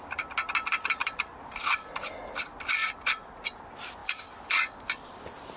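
Rusty metal valve fitting on a steel gas cylinder grating and scraping as gloved hands work and twist at it. It starts as a quick run of short scrapes, then gives a few longer, louder strokes.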